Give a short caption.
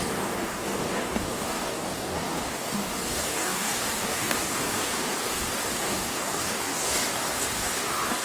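Steady rushing of flowing water from a garden pool or water feature, with a few faint clicks.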